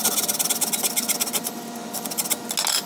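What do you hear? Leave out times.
Hand saw cutting through a strip of white trim board: a few separate strokes.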